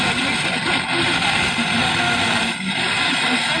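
Car radio FM reception of a weak long-distance station carried by tropospheric ducting: a steady hiss of static with faint fragments of the station's audio breaking through.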